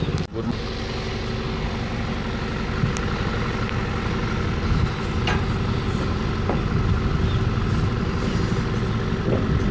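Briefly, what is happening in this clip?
Diesel truck engine idling steadily.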